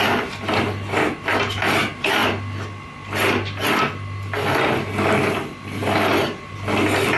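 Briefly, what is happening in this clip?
Plastic toy tractor's wheels rolling back and forth on a tabletop.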